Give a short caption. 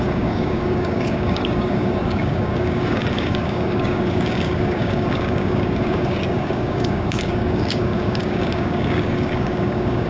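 A steady background hum with a faint tone in it, under scattered clicks and crinkles as seafood is peeled and handled in clear plastic boil bags.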